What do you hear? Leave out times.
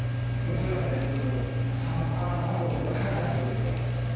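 Computer mouse clicking about a dozen times at irregular intervals while curve points are set on a CT workstation, over a steady low hum.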